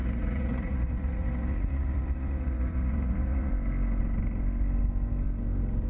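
A small sailboat's auxiliary engine running steadily under way, an even drone that does not change.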